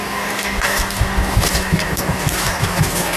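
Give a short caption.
Kitchen-counter handling sounds.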